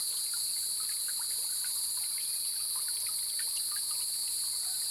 種瓜坑溪, 成功里 Puli Township - Cicadas and Stream
Cicadas cry, Sound of water
Zoom H2n Spatial audio
Nantou County, Taiwan, 13 July 2016